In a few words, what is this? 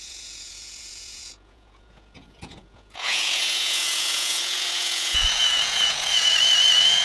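angle grinder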